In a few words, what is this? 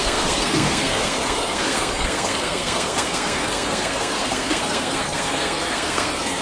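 rain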